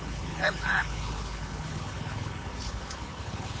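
Steady low rumble of motor traffic, with a brief spoken word about half a second in.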